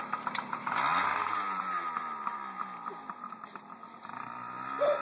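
Small Yamaha youth dirt bike engine revving as the bike pulls away, its pitch climbing and dropping with the throttle, loudest about a second in and then fading as the bike rides off.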